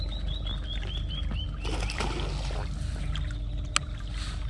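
A bird sings a run of about nine short high notes, each a little lower than the last, over a steady low hum. A single sharp click comes about four seconds in.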